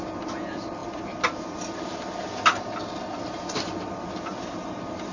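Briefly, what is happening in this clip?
Inside a TGV Atlantique running at line speed: a steady electrical hum from the train's AC traction equipment over rolling noise. Two sharp clicks cut through.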